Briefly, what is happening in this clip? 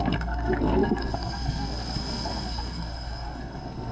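Scuba diver breathing through a regulator underwater.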